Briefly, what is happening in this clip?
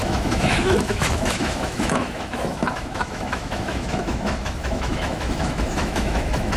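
Moving train heard from inside a railroad car: a steady low rumble with rattling clatter, broken by several loud, sharp impacts.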